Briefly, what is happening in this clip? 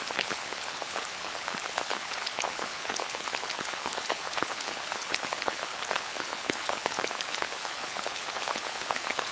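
Steady rain, with many close individual raindrops striking distinctly over an even hiss of falling rain.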